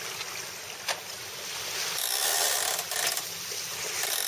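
Wind and water rushing past a Melges 24 keelboat sailing under way, with louder hissing surges about two, three and four seconds in and a single sharp click about a second in.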